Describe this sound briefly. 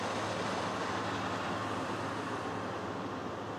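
Steady running noise of a nearby vehicle engine with a low hum, slowly growing fainter.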